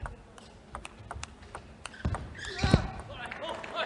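Table tennis ball clicking sharply and irregularly off bats and table during a fast doubles rally, several hits a second. A loud shout about three seconds in is the loudest sound.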